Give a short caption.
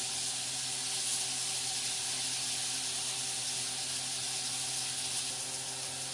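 New York strip steaks sizzling steadily in a hot ridged grill pan.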